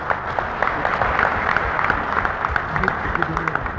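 An audience applauding, with many irregular hand claps, heard on an old television recording. A man's voice comes in briefly about two and a half seconds in.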